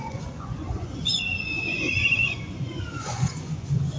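A bird call: one high, wavering whistle, about a second and a half long, beginning about a second in, faint over low background noise.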